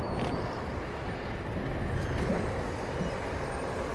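Lumber-handling machine running steadily with a low-pitched noise as it carries a stack of sawn boards out of the sawmill, with a few faint clicks.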